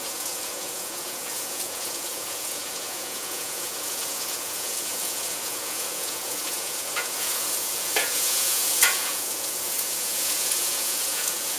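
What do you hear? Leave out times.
Vegetables sizzling as they are stir-fried in a hand-hammered wok over a gas wok burner.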